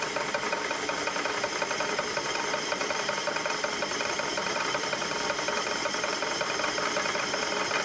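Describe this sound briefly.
Drill press running, its bit boring up through the steel bottom of an A/C compressor to drain the oil: a steady motor hum with a rapid cutting rattle.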